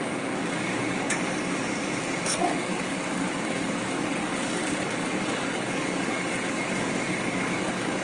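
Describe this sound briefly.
Hurco BMC 20 CNC vertical machining center milling a metal plate: the spindle and cutter run with a steady machining noise.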